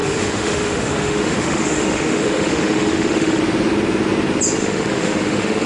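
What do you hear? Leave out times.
A steady low mechanical hum.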